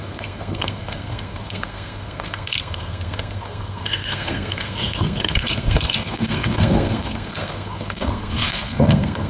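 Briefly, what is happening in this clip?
Baby rabbit eating hay from a hanging hay ball.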